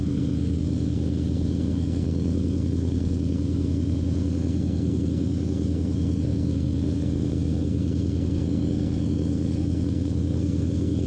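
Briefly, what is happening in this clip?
Ford Mustang Mach 1 V8 idling steadily through 3-inch Magnaflow mufflers just after a cold start.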